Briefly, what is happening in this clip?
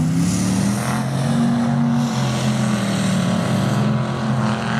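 A lifted Ford mud truck's engine running hard under load through a mud pit, its note holding high and wavering a little as the throttle changes.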